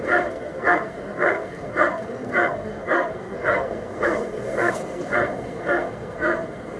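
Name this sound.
dog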